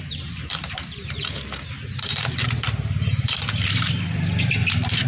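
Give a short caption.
Chickens calling around the yard, many short high falling calls from hens and chicks, over the clicks and squelches of a hand kneading wet flour dough in a steel bowl.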